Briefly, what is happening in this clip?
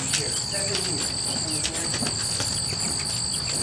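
Crickets chirring in a steady chorus: a continuous high trill with a faster pulsing buzz above it.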